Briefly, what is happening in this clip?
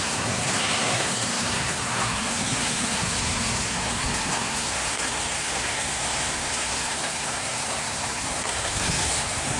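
Heavy rain falling steadily, a continuous even hiss of rain on wet grass and ground.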